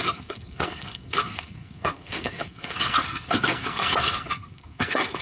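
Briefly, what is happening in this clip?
Campfire crackling in a fire pit.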